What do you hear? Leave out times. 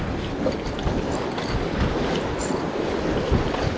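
Sea surf washing over shoreline rocks, with wind buffeting the microphone in a steady low rumble.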